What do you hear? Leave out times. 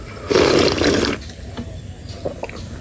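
A person slurping thick milk with jackfruit from a bowl by hand.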